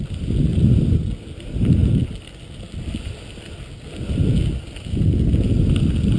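Wind buffeting the microphone in repeated surges, over the low rumble of the mushing rig's wheels rolling on a gravel road.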